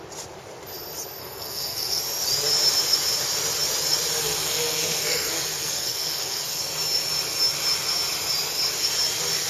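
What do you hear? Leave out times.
Small tricopter's electric motors and propellers spinning up and running, a high whine that wavers with the throttle while it hovers low.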